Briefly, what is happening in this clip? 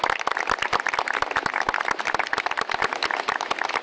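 A small group applauding, with a steady stream of sharp individual hand claps, some very close by.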